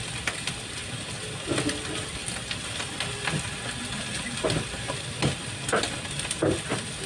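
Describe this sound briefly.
Mashed sardines frying in a nonstick pan over a gas flame: a faint sizzle under a spoon scraping and tapping the pan at irregular intervals.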